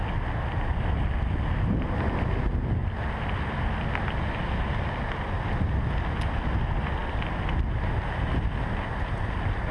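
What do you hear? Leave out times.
Steady wind noise buffeting the microphone of a bicycle-mounted action camera while riding, over the rumble of tyres on a gravel path.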